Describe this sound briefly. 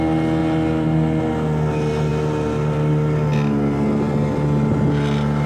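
Motorboat engine running steadily under way, its pitch shifting slightly up and down a few times.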